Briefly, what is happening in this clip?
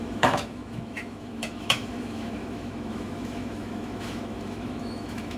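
Stainless steel utensils clinking and knocking against steel cooking vessels as mashed rice is scraped out of one pot and tipped into a pan.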